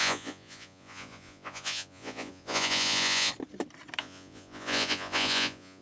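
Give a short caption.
Bursts of rapid rattling clicks, about six of them with pauses between, from work on yellow NM electrical cable on wooden wall studs.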